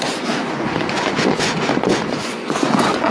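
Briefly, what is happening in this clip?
Rigid cardboard slide-out box being eased open by hand, the inner tray rubbing against the tight outer sleeve with a continuous irregular crackle of small clicks and scrapes.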